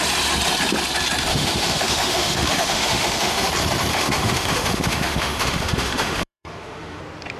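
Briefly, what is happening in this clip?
Miniature steam traction engine driving past with a loud, steady hiss of steam.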